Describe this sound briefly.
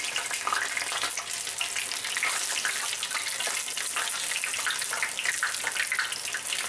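Battered borage leaves deep-frying in hot sunflower oil in a steel pot: dense, steady sizzling and crackling.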